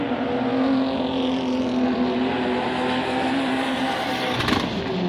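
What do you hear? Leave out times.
Race car engine running hard at steady revs.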